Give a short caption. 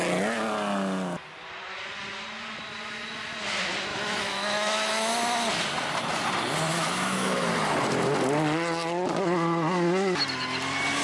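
Rally cars passing one after another at full throttle on a gravel stage, engines revving up and dropping back through gear changes, with gravel spraying. The cuts between cars make the engine sound change suddenly several times.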